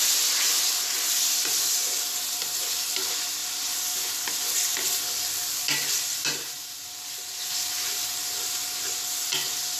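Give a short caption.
Chopped tomatoes sizzling in hot oil and masala in an aluminium kadai, stirred with a wooden spatula.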